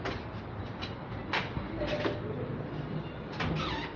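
Steel door being handled: several clicks and knocks, the sharpest a little over a second in, and a short falling squeak about three seconds in.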